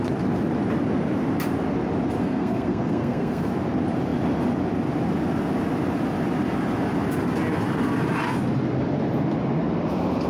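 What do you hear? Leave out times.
Steady cabin noise inside an Airbus A380: an even rush of air and engine noise, with a few faint clicks.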